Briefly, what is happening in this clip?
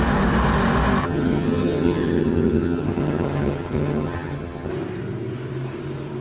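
Dirt-track stock car engines heard from the grandstand as the cars run around the oval.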